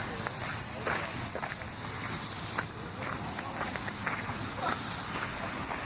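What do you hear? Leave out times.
Footsteps crunching and squelching through a lawn covered in wet hailstones, with scattered irregular crackles over a steady rushing noise.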